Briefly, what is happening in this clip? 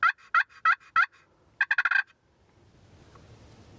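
Wild turkey toms gobbling again and again: loud, rapid rattling calls, some single and some in quick runs.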